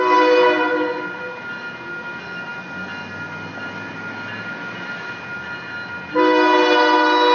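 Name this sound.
train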